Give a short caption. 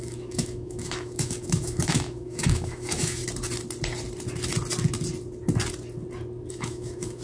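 Two small dogs play-fighting on a hard laminate floor: their claws click and scrabble in quick, irregular bursts as they wrestle.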